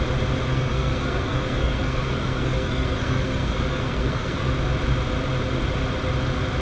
workum, het zool: in front of marina building - the city, the country & me: outside ventilation of marina building
the city, the country & me: august 1, 2012